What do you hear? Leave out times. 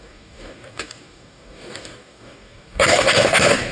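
Airsoft gun firing.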